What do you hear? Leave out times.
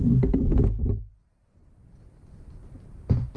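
Avid Carp Quick Up Session Organiser, a folding tackle organiser with hard panels, being handled and folded down: scattered clicks and knocks of its frame and panels.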